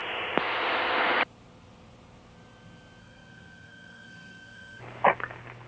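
Aircraft radio static hiss over the cockpit intercom, cutting off abruptly after about a second and a half as the transmission ends. The line then goes quiet apart from a faint steady tone, and near the end a low hum comes in with the start of the next radio call.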